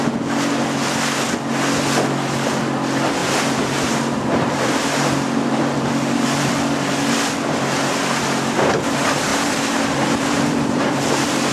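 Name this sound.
boat motor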